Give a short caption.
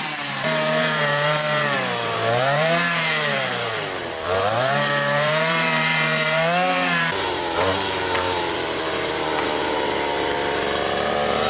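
Brushcutter (whipper snipper) with a bump-feed nylon line head running while cutting weeds.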